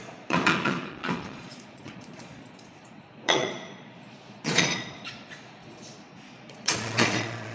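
Metal clacks and knocks as a portafilter is locked into the group head of a Casadio commercial espresso machine and ceramic cups are set on its metal drip tray. About six and a half seconds in, the machine starts the shot with a steady low hum.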